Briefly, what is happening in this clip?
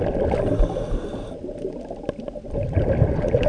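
Diver's exhaled bubbles from a hose-fed regulator.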